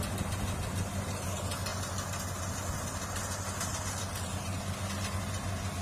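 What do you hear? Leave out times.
Kubota DC-60 rice combine harvester's diesel engine running with a steady low note at close range.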